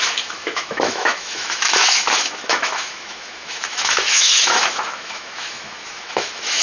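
Large paper pages being turned by hand: three rustling swishes about two and a half seconds apart, with small crackles and clicks of the paper being handled in between.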